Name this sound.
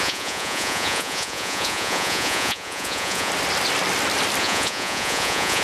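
rain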